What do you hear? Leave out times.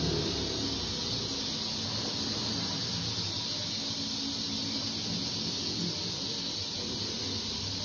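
Aerosol can of waterproofing protector spray hissing in one long continuous burst onto an outdoor shoe.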